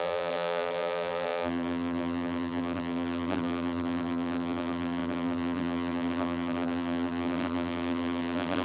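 Steady hum over a background hiss, its tone stepping down in pitch a little under one and a half seconds in, with a few faint clicks.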